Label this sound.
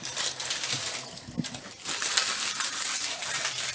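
card handling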